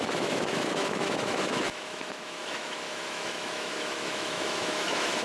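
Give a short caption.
Wind rushing over the microphone on a moving boat, mixed with the boat's running motor.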